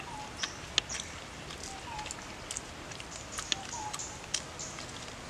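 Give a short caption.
Wild birds calling.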